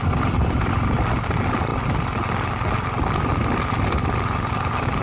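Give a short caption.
Bajaj Pulsar F250's single-cylinder engine running steadily while cruising in fifth gear at about 45 km/h, heard from the saddle with road and wind noise.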